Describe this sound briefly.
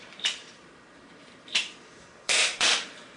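Toner bottle and cotton pad being handled: a few light clicks.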